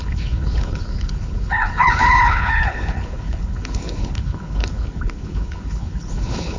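A rooster crowing once, a wavering call of about a second starting about one and a half seconds in, over a steady low rumble of wind on the microphone.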